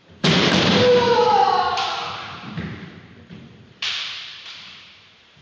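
Two sharp cracks of a kendo exchange in quick succession: bamboo shinai striking and a foot stamp on the wooden floor. A long kiai shout follows, falling in pitch and echoing in the sports hall. Another sudden shout or hit comes about four seconds in and fades.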